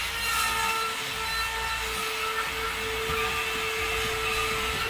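Cordless drywall cut-out tool (rotary router) running with a steady whine as its bit cuts a round hole in ceiling drywall for a recessed can light.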